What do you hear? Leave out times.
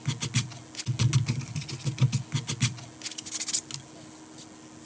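Sandpaper scratching on wood as a small wooden puzzle piece is hand-sanded with a loose sanding disc, in back-and-forth strokes with short pauses.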